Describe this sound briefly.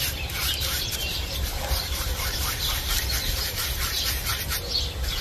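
Paintbrush dabbing and scrubbing lime wash into a rough, pitted stone window sill: faint, irregular scratchy brush strokes over a low background rumble.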